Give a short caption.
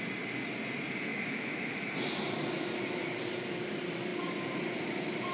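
Automatic tunnel car wash equipment running: a steady wash of spraying water and turning brushes.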